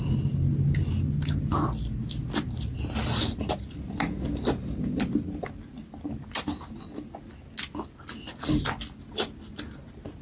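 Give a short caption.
A person eating orange segments: frequent irregular wet clicks and crunches of biting and chewing, mixed with the peel and pith being pulled apart.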